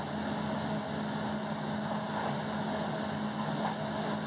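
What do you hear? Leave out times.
Electric Eurocity train running at speed, heard from on board: steady rolling noise of wheels on rail with a constant low hum.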